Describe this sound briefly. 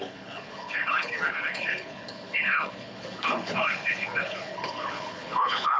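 Indistinct voices talking in short phrases over a steady background hum with faint held tones.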